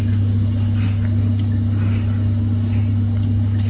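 A steady low hum with a few faint ticks.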